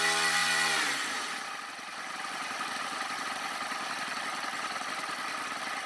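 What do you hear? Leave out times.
Twin OS 40 four-stroke model-aircraft glow engines running with propellers turning, at a steady, even speed.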